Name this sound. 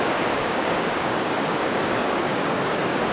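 wind and surf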